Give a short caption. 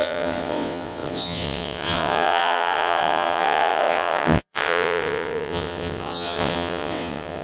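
Indoor volleyball match sound: voices calling out, with ball hits from the rallies.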